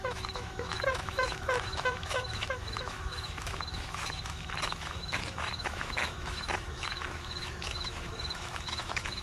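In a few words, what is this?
animal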